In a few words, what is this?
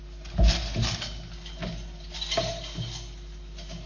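knocks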